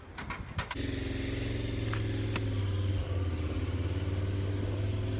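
Motorcycle engine running steadily at low revs, with a deep even hum that comes in about half a second in. A few sharp clicks come before it.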